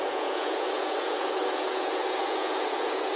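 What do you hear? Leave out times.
Truck-mounted TDM-M10 fog cannon running, its large fan blowing out disinfectant mist.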